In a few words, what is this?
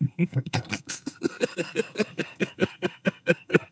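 laughter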